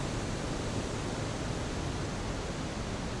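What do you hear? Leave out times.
A steady, even hiss of background noise with nothing else in it.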